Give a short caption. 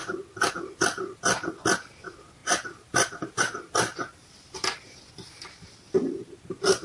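Scissors snipping through cotton fabric, cutting out pieces around a pattern.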